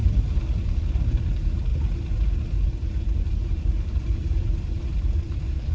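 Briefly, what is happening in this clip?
Car interior driving noise: a steady low engine and tyre rumble on a slushy, snow-covered street, heard from inside the cabin.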